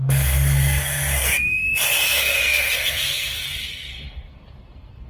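Compressed air hissing from a firefighter's breathing apparatus in two loud bursts, with a brief whistle during the second; the hiss fades away about three and a half seconds in.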